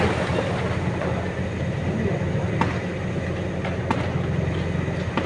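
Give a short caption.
Masonry and rubble crashing down from a cracked, earthquake-damaged building during demolition.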